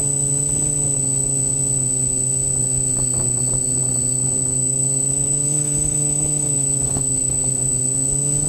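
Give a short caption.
Multirotor drone's electric motors and propellers buzzing steadily in a hover, heard up close from a camera mounted on its frame.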